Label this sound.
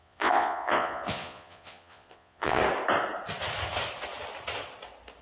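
table tennis ball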